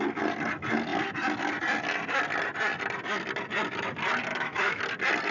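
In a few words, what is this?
bar on stake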